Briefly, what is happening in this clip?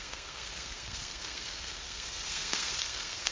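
Pork belly sizzling steadily on a wire grill.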